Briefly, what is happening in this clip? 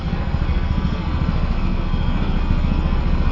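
Go-kart engine running under load, heard from the driver's seat.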